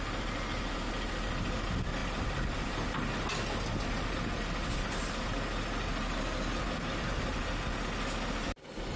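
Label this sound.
truck engine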